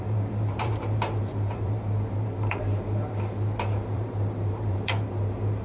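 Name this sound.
chocolate shells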